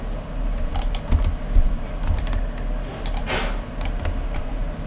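A dozen or so irregular clicks of a computer mouse and keyboard, working a 3D modelling program, over a steady low electrical hum. A short soft rush of noise comes about three and a half seconds in.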